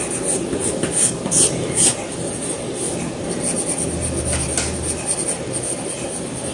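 Pencil scratching on drawing paper in short sketching strokes, faint throughout, with a few sharper strokes around one and a half seconds in.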